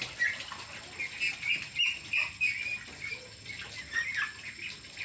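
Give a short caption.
Backyard ducks and chickens calling.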